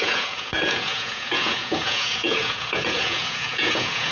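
A metal spoon stirs sautéed alamang (tiny salted shrimp) in a stainless steel pot. It scrapes and clinks against the pan in repeated strokes about every half second to a second, over a light sizzle of the frying. There is a sharp knock about three-quarters of a second in.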